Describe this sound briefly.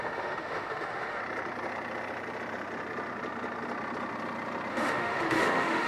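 1990 Kawasaki KR-1's two-stroke parallel-twin engine idling.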